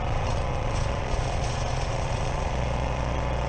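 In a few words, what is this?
log splitter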